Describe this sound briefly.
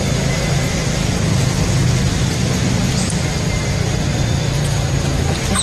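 Steady low background rumble outdoors, with faint thin high tones.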